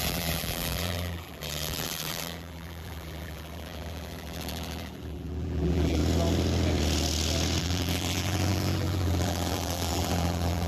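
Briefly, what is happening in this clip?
ISU-152 self-propelled gun's V12 diesel engine running as the tracked vehicle drives past.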